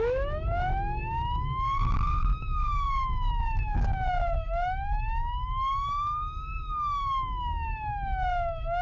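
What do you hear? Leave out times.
Emergency vehicle siren wailing.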